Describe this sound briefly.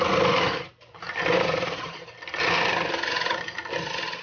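Electric ice shaver grinding ice cubes into shaved ice.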